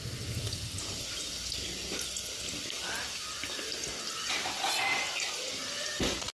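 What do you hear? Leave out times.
Parboiled potato fingers sizzling as they deep-fry in hot oil in an aluminium kadai.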